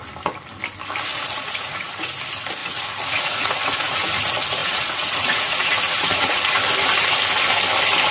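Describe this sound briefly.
Washed raw chicken pieces sizzling as they are dropped into hot oil in an aluminium kadhai.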